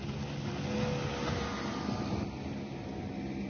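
Outboard motor of a small fibreglass launch running steadily as it passes close by.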